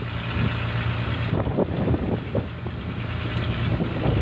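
A fishing boat's engine running with a steady low hum, with scattered short knocks.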